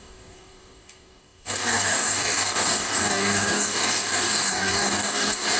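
Electric mixer-grinder with a stainless steel jar switching on about a second in and running loud and steady, its motor whining as it blends milk, chocolate and ice cream into a milkshake.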